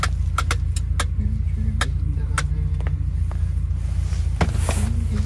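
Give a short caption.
Steady low rumble of a running engine, with scattered sharp clicks and taps.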